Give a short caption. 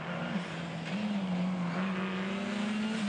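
Subaru Impreza WRX STI rally car's turbocharged flat-four engine driven hard on a stage. Its note climbs and drops again and again as it accelerates, shifts and slows for bends, with a few sudden breaks in the sound.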